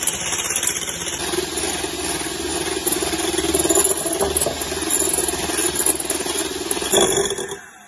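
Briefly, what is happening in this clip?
Electric hand mixer whipping egg whites in a glass bowl: a steady motor hum with the beaters churning the foam.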